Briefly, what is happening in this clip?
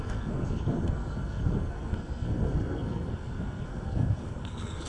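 Wind buffeting a handheld camera's microphone.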